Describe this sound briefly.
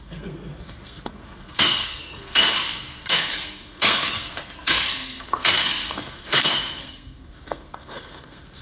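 Steel longswords striking blade on blade, each clash ringing briefly with a metallic note.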